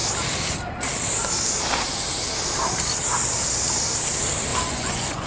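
Garden pressure sprayer spraying water-based paint in a steady hiss, stopping briefly twice: a short break about a second in and a longer one of about a second near the end.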